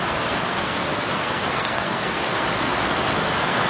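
Steady rain on the plastic sheeting of a polytunnel greenhouse, an even hiss.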